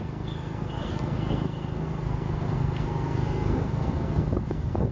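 Motorbike engine running steadily while being ridden down a street, a continuous low hum under road and wind noise.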